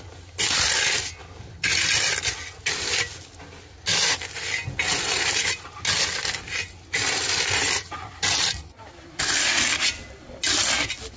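A hand tool scraping repeatedly on masonry, in short strokes about once a second.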